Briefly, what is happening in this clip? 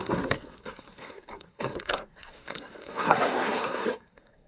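Small prospecting pick digging into stony, gravelly dirt: irregular crunching strikes and scrapes of loose gravel.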